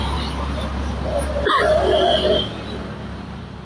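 A woman crying, with a sharp sobbing catch of breath a little under two seconds in and a brief whimper after it; the crying fades toward the end.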